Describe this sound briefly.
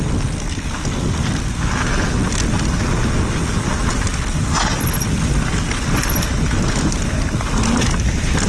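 Mountain bike descending a dirt singletrack at speed: tyres rumbling over the ground and wind buffeting the camera microphone, with scattered rattles and knocks from the bike.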